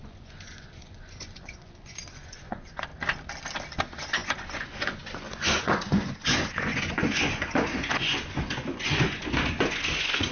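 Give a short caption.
Small metal pieces jingling and rattling with sharp clicks.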